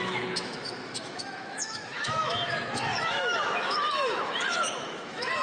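Basketball being dribbled on a hardwood arena court, with players' sneakers squeaking in short rising-and-falling chirps, thickest through the middle of the stretch.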